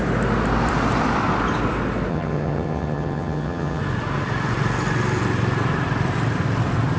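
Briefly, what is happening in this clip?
Road traffic.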